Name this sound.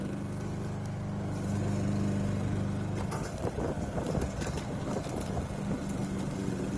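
lawn mower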